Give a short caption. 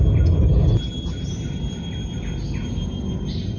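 Forest birds chirping in short repeated calls over a steady high-pitched insect drone.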